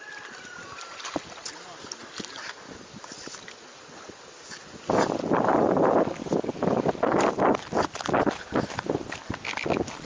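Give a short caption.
Reed stems and grass rustling and crackling against the microphone while the camera is handled and moved.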